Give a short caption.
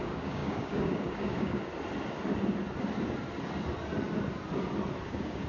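Subway commuter train rolling into an underground station along the far track: a steady rumble of wheels on rail with some clickety-clack, carried by the enclosed platform.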